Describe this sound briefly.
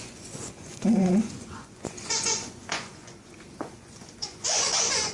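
German Shepherd puppies vocalising while they play-bite over a toy.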